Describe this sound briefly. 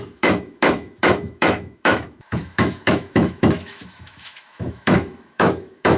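Cordless drill driving screws into timber framing. It runs in bursts.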